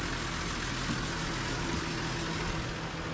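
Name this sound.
minibus engine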